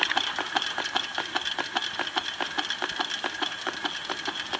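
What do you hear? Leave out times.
Bicycle front wheel spinning freely on freshly cleaned, WD-40-lubricated hub bearings: a rapid, even ticking with a faint steady whine, fading slowly as the wheel loses speed.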